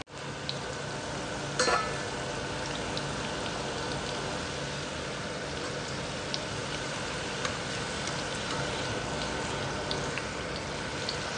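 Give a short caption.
Potato fries deep-frying in a pot of hot oil during their first fry: a steady sizzle with scattered crackles.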